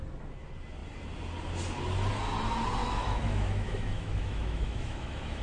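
Diesel engine of a Mitsubishi Fuso Fighter dump truck running, heard from inside the cab with road noise. From about one and a half seconds in it grows louder and stays that way.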